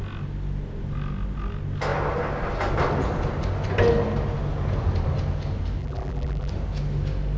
Feldberg - cable car
sounds of moving cable cars arriving and departing the station at the top of the hill. hum of the machinery and moving cables. although recorded on open space it sounds as if was recorded in a big hall.
Feldberg, Germany, 10 September 2014